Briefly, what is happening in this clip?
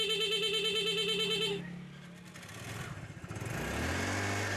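Motorcycle disc horn sounding through a horn interrupter ('putus-putus') module, which chops each blast into a rapid stutter: three presses, the last one the longest. After them comes a rushing noise that swells and fades.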